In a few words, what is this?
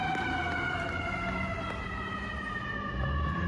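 fire engine siren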